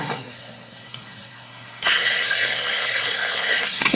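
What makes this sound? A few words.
telephone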